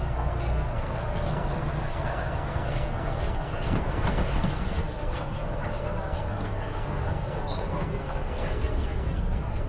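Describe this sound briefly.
Inside a moving Mercedes-Benz Citaro city bus.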